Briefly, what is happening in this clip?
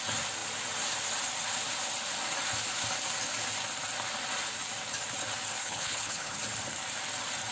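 Sweet potato leaves stir-frying in hot oil in a stainless steel wok: a steady sizzling hiss, with now and then the scrape and clack of a metal spatula as the leaves are turned.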